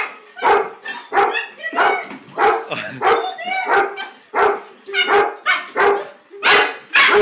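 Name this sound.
dog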